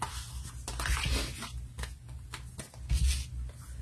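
Cardstock being handled on a tabletop: faint paper rustles and light taps, with a soft thump about three seconds in.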